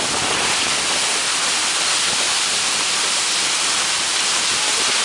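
Typhoon wind and storm-surge floodwater rushing, with driving rain: one steady, unbroken rush of noise.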